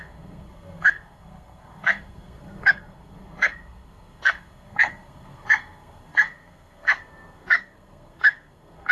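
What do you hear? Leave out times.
Junglefowl hen calls used as a hunting lure. Scattered calls come first.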